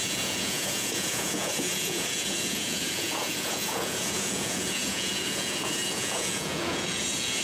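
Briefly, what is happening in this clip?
Train cars rolling past on steel rails: a loud, steady clatter of wheels over the track with many short clicks, and wheel squeal above it.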